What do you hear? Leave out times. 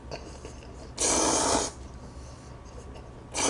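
Ramen noodles slurped into the mouth.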